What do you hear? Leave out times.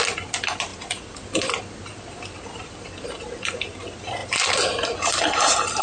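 A pen nib scratching and ticking across paper in short bursts of writing, with pauses between them.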